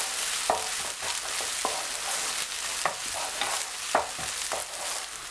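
Chopped onions and green chilli sizzling in oil in a nonstick kadai while a wooden spatula stirs them, scraping the pan in repeated short strokes over a steady hiss.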